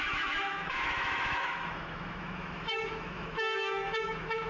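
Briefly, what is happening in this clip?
Intercity bus air horn sounding.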